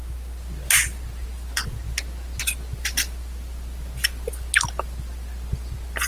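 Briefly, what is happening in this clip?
Trading cards being handled on a playmat.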